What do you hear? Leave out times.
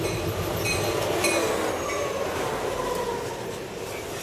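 A diesel freight locomotive's horn sounds as it approaches and passes.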